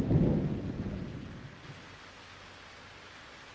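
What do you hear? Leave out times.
Thunderstorm soundscape.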